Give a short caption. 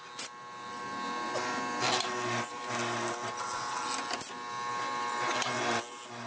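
Electric vertical drilling machine running with a steady whine as its bit bores into a hardwood door-frame beam.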